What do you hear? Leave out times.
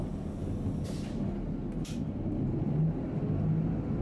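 Inside a Mitsubishi Fuso Aero Midi MK bus with its 6M61 six-cylinder diesel running.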